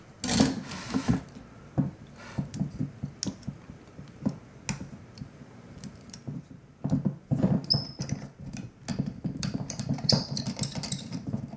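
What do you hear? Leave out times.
Scattered small clicks, taps and handling knocks from soldering work on a 1/4-inch TRS plug held in a helping-hands clamp: the soldering iron and the parts being handled.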